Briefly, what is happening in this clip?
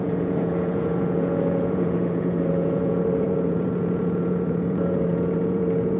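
John Deere 3046R compact tractor's three-cylinder diesel engine running steadily under load while its loader bucket pushes snow.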